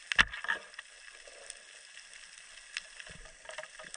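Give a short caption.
Underwater ambience: a faint steady hiss with scattered sharp clicks and knocks.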